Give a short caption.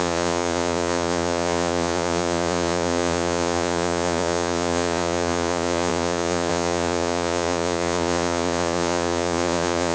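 Steady cabin noise inside a WC-130J Hercules turboprop in flight: an even rush of engine and airflow noise with a low steady hum underneath.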